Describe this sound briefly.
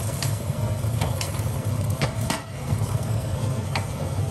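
Fried rice stir-frying in a nonstick wok: steady sizzling, with the wooden spatula scraping and tapping against the pan in frequent short clicks, over a steady low hum.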